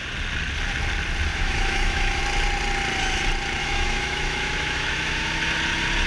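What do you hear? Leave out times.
Racing kart engine heard onboard at speed, its pitch climbing steadily as it pulls down the straights.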